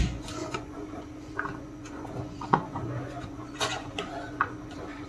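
A metal spoon clinking and tapping against a steel pan while cooking: irregular light clicks and knocks, over a faint steady hum.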